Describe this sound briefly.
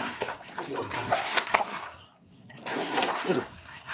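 Muddy water splashing and trickling in uneven bursts as hands grope for big catfish in a shallow, half-drained pond.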